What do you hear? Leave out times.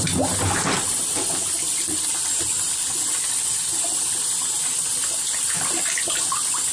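Tap water running steadily into a sink.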